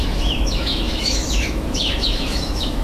Cologne, An der Linde, Deutschland - Sparrows and tits
Sparrows and tits singing in the garden, enjoying a mild and sunny spring day
Cologne, Germany, 4 March 2014, ~11:00